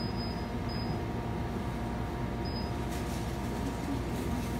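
Steady low hum of room tone, with no distinct events.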